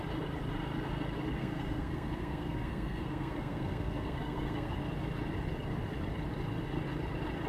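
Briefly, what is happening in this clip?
Engine of the vehicle carrying the camera running at cruising speed, with road and wind noise.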